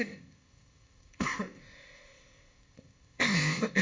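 A man coughing in short fits: one about one and a half seconds in, and a double cough near the end.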